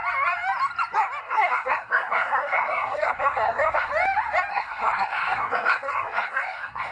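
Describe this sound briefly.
A group of coyotes howling and yipping together in a chorus: many wavering calls that rise and fall and overlap, with longer howls in the first part giving way to quicker, choppier yips.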